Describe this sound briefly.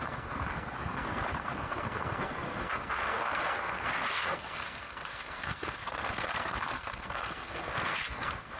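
Wind rushing over the microphone of a phone riding on a moving vehicle, over steady road and running noise.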